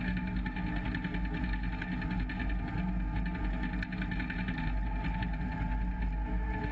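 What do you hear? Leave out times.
John Deere 850J crawler dozer's diesel engine running steadily and loud under load as the machine pushes dirt with its blade.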